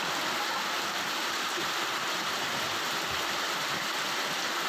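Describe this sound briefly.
Floodwater rushing fast down a flooded street in a steady, unbroken rush.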